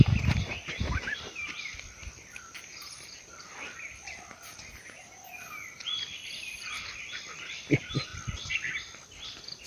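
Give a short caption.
Outdoor ambience of birds chirping and calling, many short chirps throughout, with a few louder low thumps.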